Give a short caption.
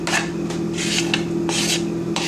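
Silicone-tipped kitchen tongs scraping and sweeping cut vegetables across a wooden cutting board into a glass bowl: a quick run of short scrapes.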